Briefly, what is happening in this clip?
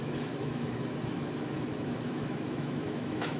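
Steady low mechanical hum of running equipment.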